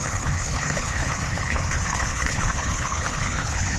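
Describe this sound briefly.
Water pouring steadily from the open end of a pipe, splashing onto the ground and plants below.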